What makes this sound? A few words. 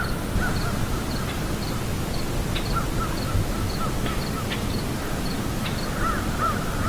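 woodland ambience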